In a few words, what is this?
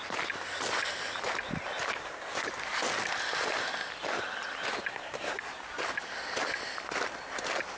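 footsteps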